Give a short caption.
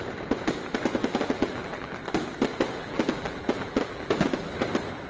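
Fireworks display: a dense, continuous run of crackling pops and bangs.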